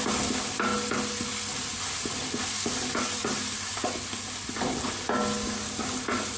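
Crushed garlic and ginger sizzling in hot coconut oil in a large metal pot, stirred with a spatula that scrapes and knocks against the pot at an uneven pace. Some strokes set off a brief ring from the pot.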